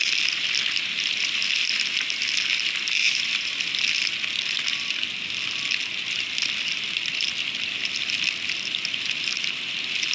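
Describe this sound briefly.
Freezing rain pattering steadily on a snow-covered eagle nest: a dense hiss made of many fine ticks.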